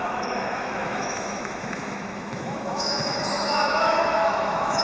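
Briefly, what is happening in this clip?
Basketball bouncing on a hardwood gym floor during play.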